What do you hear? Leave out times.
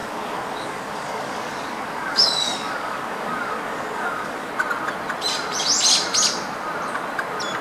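Wild birds chirping.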